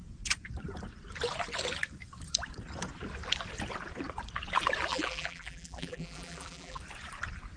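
Kayak paddling: paddle blades dipping and pulling through the water with splashing and dripping, in irregular strokes, along with a few light clicks.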